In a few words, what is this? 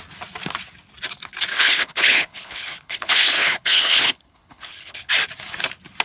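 knife cutting paper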